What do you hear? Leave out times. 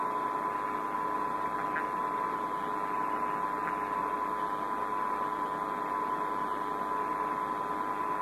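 Steady hiss and hum of an open Apollo air-to-ground radio channel, narrow and tinny in tone, with a few constant tones running underneath.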